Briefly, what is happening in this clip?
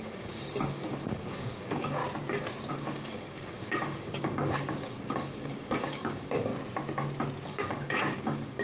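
A wooden spatula stirs and scrapes spices frying in oil in an aluminium pressure-cooker pot, with irregular scrapes and knocks against the metal and a light sizzle underneath. This is the masala, chilli powder and biryani masala, being sautéed into the onion-tomato base.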